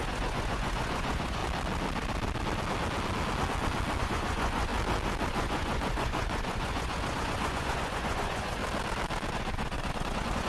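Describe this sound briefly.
JPT 50 W fiber laser marker engraving a brass dog tag at high power: the beam burns into the brass with a loud, rapid, continuous crackling.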